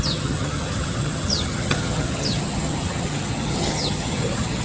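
A bird calls four times, each a short, high note that falls in pitch, spaced about a second apart, over a steady background hiss.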